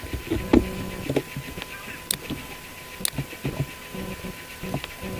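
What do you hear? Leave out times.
Computer mouse clicks: a few scattered sharp clicks.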